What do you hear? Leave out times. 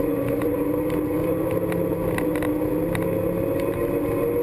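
Honda Pioneer 1000 side-by-side's parallel-twin engine running steadily while driving over a rocky dirt trail, its pitch drifting gently up and down with small throttle changes. Scattered light knocks and rattles come from the ride over rough ground.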